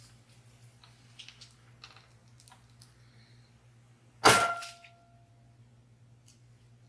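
Metal frame of a multi-wire soap cutter striking once with a loud clang about four and a half seconds in, followed by a brief metallic ring. Before it come faint scattered ticks and rustles.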